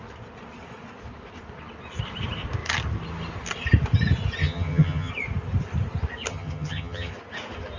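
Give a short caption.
Kohlrabi leaves being snapped off their stalks by hand and rustled in a wicker basket, with several sharp snaps.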